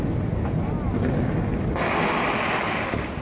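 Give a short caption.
Fireworks display: a steady, dense crackle and rumble from a pyrotechnic waterfall cascading off a bridge.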